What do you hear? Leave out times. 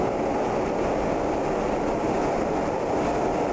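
São Paulo Metro Frota E (Mafersa/Alstom) subway train running at speed through a tunnel, heard from inside the car: a loud, steady running noise of wheels on rails.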